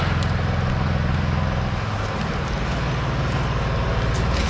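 An engine running steadily, giving a low, even rumble.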